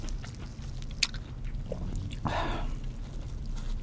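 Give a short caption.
Gloved fingers peeling slices of raw fish off a sashimi cake, close to the microphone: a run of soft wet, sticky clicks and rustles.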